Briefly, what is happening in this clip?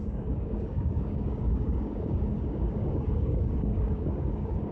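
Cruise ship's steady machinery hum heard from the open upper deck, a constant low drone with wind buffeting the microphone.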